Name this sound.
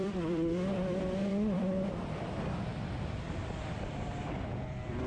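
dirt bike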